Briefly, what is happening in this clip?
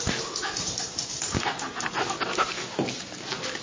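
Two terriers playing tug-of-war with a toy, panting and scuffling, with frequent sharp clicks and knocks from their claws and bodies on the tile floor.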